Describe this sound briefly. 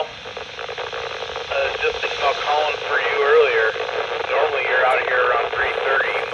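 Another station's voice coming through the speaker of a TYT TH-8600 VHF/UHF mobile radio.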